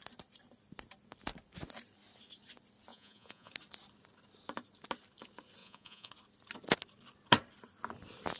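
Handling noise from a plastic wheelchair footrest being turned over in the hands: scattered light clicks, rubs and taps, with two sharper knocks about six and a half and seven and a half seconds in.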